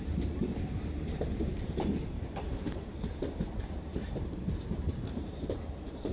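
Passenger coaches of an Indian Railways express rolling slowly past as the train departs: a steady low rumble of the running gear, with wheels clacking irregularly over rail joints and points.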